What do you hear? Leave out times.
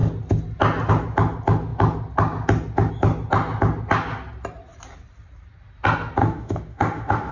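Cleaver chopping raw meat into mince on a wooden cutting board.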